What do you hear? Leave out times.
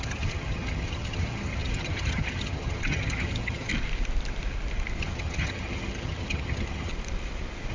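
Dog sled runners gliding over packed snow as the husky team pulls, a faint steady hiss with a low rumble and scattered small crackles and knocks.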